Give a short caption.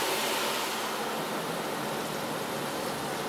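Water jets of an automatic car wash spraying over a car, heard from inside the car.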